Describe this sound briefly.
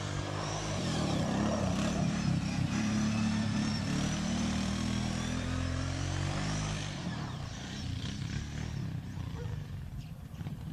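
Quad bike (ATV) engine approaching, passing close and fading away down the road, its pitch rising and falling as it revs.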